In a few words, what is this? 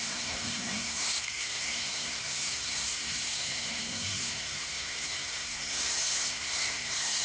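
rotary tool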